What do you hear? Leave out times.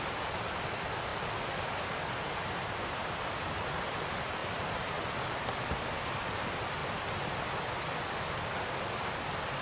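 Steady chorus of forest insects: two high, unbroken tones over an even hiss.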